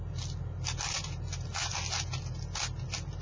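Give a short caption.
Plastic 4x4x4 speed cube being turned fast, a rapid irregular run of clicking and clacking layer turns.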